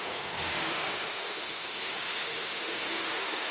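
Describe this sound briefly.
Align T-Rex 450 SE V2 electric RC helicopter in flight: the high whine of its brushless motor and gears over the whir of the spinning rotor blades. The whine holds steady.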